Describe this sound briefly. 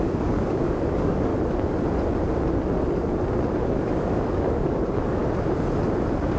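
Steady rush of wind and road noise on the microphone of a motorcycle cruising at a constant speed, with no engine note or motor whine standing out.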